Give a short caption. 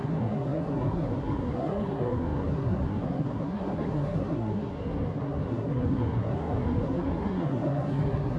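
Steady low background rumble.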